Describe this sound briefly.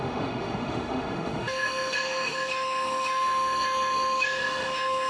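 Standing K-36 narrow-gauge steam locomotive No. 482 hissing steam.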